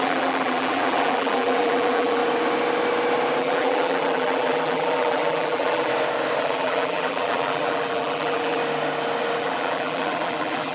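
British Rail Class 55 Deltic diesel locomotive pulling away under power, its twin Napier Deltic two-stroke engines running with a steady, dense drone and a held tone, easing slightly near the end as it moves off.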